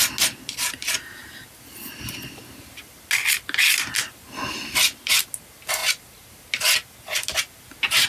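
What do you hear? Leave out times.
Palette knife scraping and spreading acrylic paint across paper.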